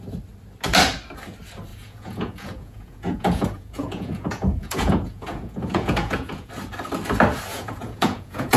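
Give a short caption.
Sharp clicks, knocks and rattling as a number plate is pried loose from a car's front bumper. The work is busiest in the first two-thirds.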